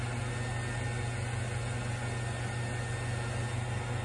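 Steady blower hum of an embossing heat tool left running to warm up, an even whirring noise with a low hum under it.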